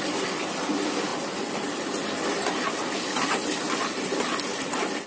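Cashew nuts sizzling in hot ghee in a small tempering pan. In the second half a spoon stirs them, with a few light clinks against the pan.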